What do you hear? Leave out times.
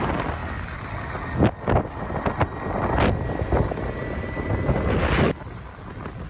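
Wind buffeting the microphone, with road noise.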